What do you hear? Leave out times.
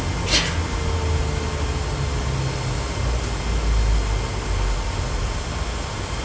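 Bus cabin noise while driving.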